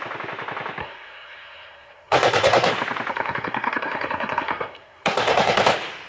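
Three bursts of rapid automatic gunfire, about three seconds apart, each rattling off many shots in quick succession and trailing away in an echo.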